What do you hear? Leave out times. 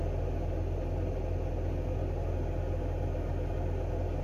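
Crawler tractor's diesel engine working under load as the blade pushes earth and stumps, its pitch dipping and recovering a few times.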